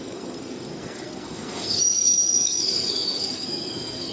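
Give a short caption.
Steady rumble of passenger train coaches running past on the adjacent track.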